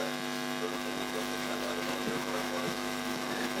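Steady electrical mains hum from the stage's sound system, a buzzing drone of several even tones that does not change.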